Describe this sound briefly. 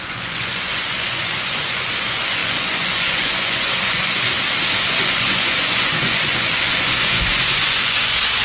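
Kato N-gauge 0 Series Shinkansen model train running on the layout track.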